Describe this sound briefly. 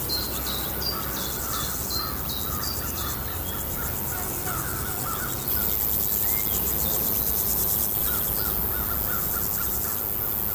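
Countryside ambience of insects trilling steadily.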